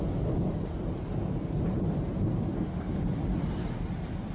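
Thunder rumbling on without a break in low, rolling swells, loudest about two seconds in.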